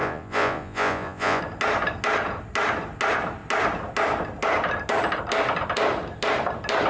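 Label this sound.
hammer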